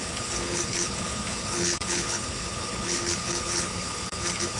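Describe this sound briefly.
Hand-held engraving drill running steadily while its burr grinds into an optical crystal block in short repeated touches. Each touch gives a brief high-pitched scratchy grind, about five clusters of them.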